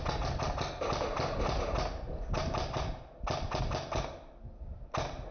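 Airsoft rifle firing rapid shots, about six a second, in three strings with short pauses and a last short string near the end.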